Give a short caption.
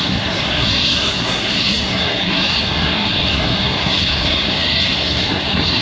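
Cars of a Florida East Coast Railway intermodal freight train rolling past on the rails: a loud, steady noise of wheels on track.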